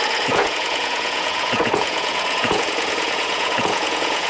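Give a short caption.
Microcosm M90 hit-and-miss model engine running, its gears and valve gear clattering steadily.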